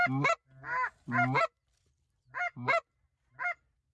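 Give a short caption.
Greater white-fronted geese (specks) calling.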